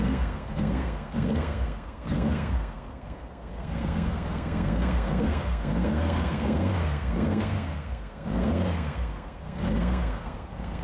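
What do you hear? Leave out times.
2110cc air-cooled VW flat-four with dual 44mm Weber carburetors and a stainless sidewinder exhaust, revved by hand at the throttle linkage: a run of quick throttle blips.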